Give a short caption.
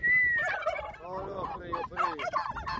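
Several domestic turkey toms gobbling over and over in quick, overlapping rattling calls.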